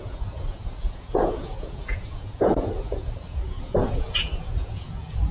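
A dog barking four times in a steady series, about one bark every second and a half.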